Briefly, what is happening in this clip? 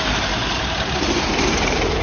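Engines of historic road vehicles running, loudness rising and falling as several pass one after another.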